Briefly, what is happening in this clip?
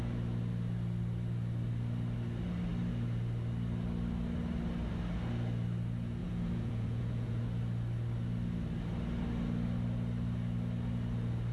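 Cabin drone of a twin-engine Cessna 310's piston engines and propellers, running steadily at reduced power on final approach.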